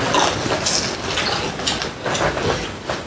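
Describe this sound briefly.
Eating at the table: chewing and irregular light clicks of utensils against dishes.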